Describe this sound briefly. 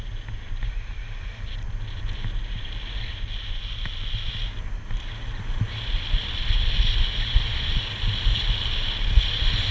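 Edges scraping and hissing over groomed piste snow during a fast descent, with wind buffeting the body-worn camera's microphone as a steady low rumble.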